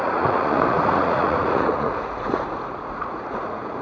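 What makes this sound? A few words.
sea waves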